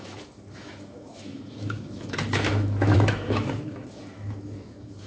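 Small handling noises of electrical wires being moved and twisted together by hand: light clicks and rustles of cable against the bench, busiest from about two to three seconds in.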